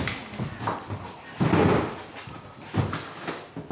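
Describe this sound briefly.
Cardboard parcels being carried and set down on a wooden floor: a series of irregular knocks and thumps.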